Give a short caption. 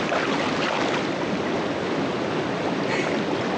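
Fast muddy creek rushing in a steady wash.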